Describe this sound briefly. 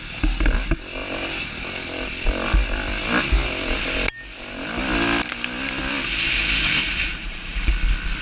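Husqvarna TC250R motocross bike engine heard from on board, revving up and down again and again as it is ridden hard through the corners and straights of a dirt track. Heavy wind rumble buffets the microphone throughout.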